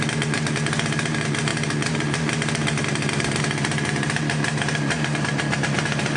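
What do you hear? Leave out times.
Yamaha RD350's two-stroke parallel-twin engine catching right after a kick-start.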